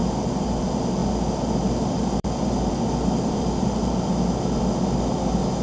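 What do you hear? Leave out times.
Steady background hum and hiss, unchanging throughout and broken by a few brief dropouts.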